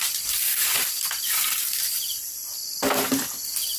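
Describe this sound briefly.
Insects chirping in a fast, even pulse, with scattered sharp knocks and rustles in the first part.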